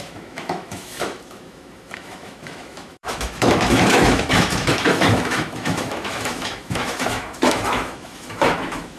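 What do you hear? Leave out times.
A Bernese Mountain Dog tearing and chewing a cardboard box.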